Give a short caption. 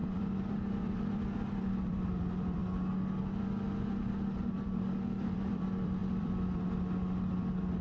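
Snowmobile engine running at a steady cruising speed on a trail ride, holding an even pitch with only small rises and falls of the throttle.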